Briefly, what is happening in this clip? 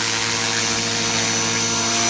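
Beam 450 radio-controlled helicopter in flight, its rotors and motor giving a steady buzzing hum.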